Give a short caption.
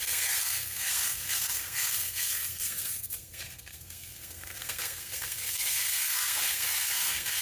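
Molded cornstarch pieces crunching and crumbling as they are broken and squeezed by hand, in repeated bursts of dry, gritty crunching with short pauses between.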